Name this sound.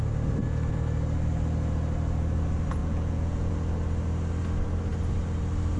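truck engine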